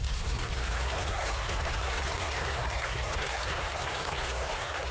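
A fine jet of water spraying onto a plastic toy castle: a steady hiss with many small droplets spattering, building about half a second in.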